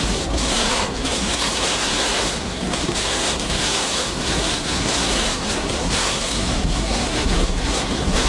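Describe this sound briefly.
Heavy wind-driven rain pelting a car's windshield and body in hurricane-force straight-line winds, heard from inside the car as a loud, unbroken rush. Under it runs a low, shifting rumble of wind buffeting the vehicle.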